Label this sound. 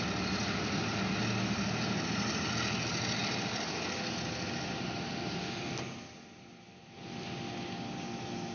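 diesel locomotive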